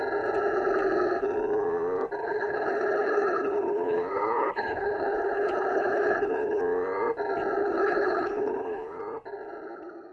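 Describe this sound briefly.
Howler monkey roaring.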